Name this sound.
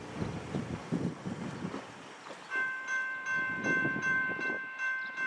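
crossing bell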